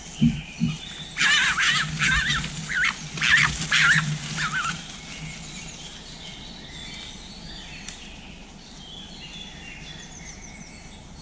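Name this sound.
fox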